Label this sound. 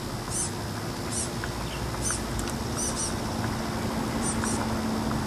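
birds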